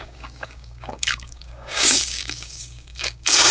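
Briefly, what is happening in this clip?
Biting and chewing crispy, sauced Korean fried chicken (yangnyeom chicken).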